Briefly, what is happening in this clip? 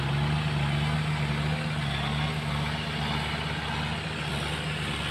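Compact farm tractor's diesel engine running steadily under load while driving a rotary tiller.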